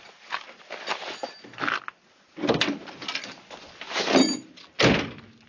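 A series of knocks and clunks of hard gear being handled around a boat and its trailer, with a brief metallic ring about four seconds in and a heavier thump about a second later.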